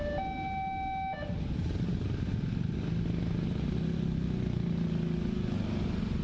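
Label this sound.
crossing alarm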